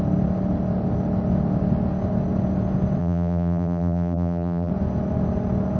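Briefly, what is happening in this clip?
Motorcycle engine running at a steady cruise, its pitch holding even, with constant wind and road noise.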